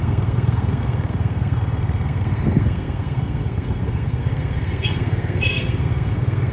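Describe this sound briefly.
Motorbike engine running steadily while riding through street traffic.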